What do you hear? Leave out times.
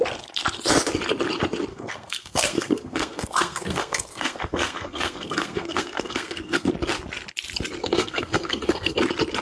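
Close-miked eating of ramen and kimchi: continual wet chewing and crunching.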